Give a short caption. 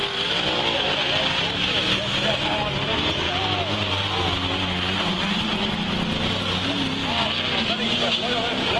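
Several sprint car V8 engines running on a dirt oval, their pitch rising and falling as the cars accelerate and back off around the turns.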